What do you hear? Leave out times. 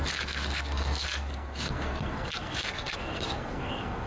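Steel flat pry bar scraping and prying under asphalt shingles: a run of short scrapes and clicks as the shingles are worked loose to get at the roofing nails.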